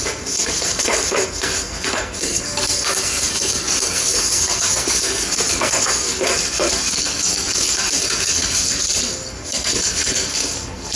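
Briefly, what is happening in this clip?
A dough whisk scraping and knocking against a stainless steel mixing bowl as butter and sugar are creamed together by hand, with a few sharper clanks along the way.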